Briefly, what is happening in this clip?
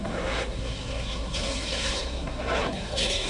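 Metal pizza turning peel scraping and clicking against the baking stone and the metal lip of a gas-fired Ooni Karu pizza oven as the pizza is turned.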